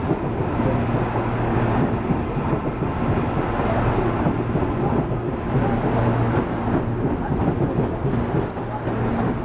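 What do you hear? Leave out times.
CPTM series 8500 electric multiple unit running into a station platform.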